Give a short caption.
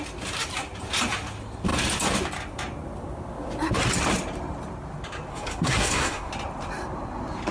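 Spring trampoline being jumped on.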